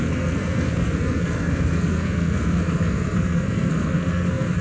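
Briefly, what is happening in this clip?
Kubota crawler combine harvester's diesel engine and threshing machinery running steadily at working speed.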